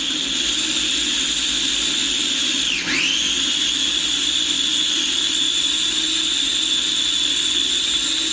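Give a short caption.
Countertop food processor motor running at speed with a steady high whine as it blends garlic into aioli.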